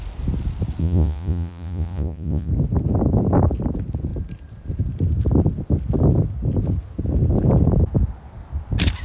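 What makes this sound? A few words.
camera shutter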